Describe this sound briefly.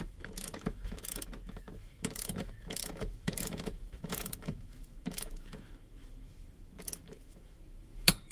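Hand socket ratchet clicking in quick runs as a roll-cage mounting bolt is turned, with scattered metallic clinks of the socket and tools.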